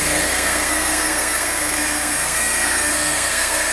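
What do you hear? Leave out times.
Engine of a Wood-Mizer LT35HD sawmill running steadily as the saw head travels along the log without cutting, slowly fading as the head moves away.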